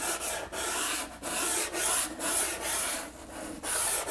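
Soft pastel stick rasping across 400-grit sanded pastel paper in repeated strokes as colour is laid in, with a brief pause a little after three seconds in.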